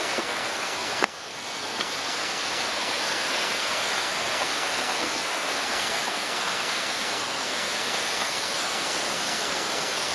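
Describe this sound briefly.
Steady rush of a waterfall and its cascading creek.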